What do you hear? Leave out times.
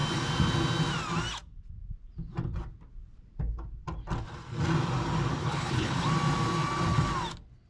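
Cordless DeWalt drill running in three bursts, its bit cutting at the edge of a hole in a pickup bed's sheet-metal side.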